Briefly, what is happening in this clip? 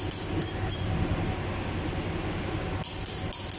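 Light metallic clicks from a hand wrench working the rocker-arm adjusting screws of a Perkins 2806C diesel's valve gear while the tappet clearance is set.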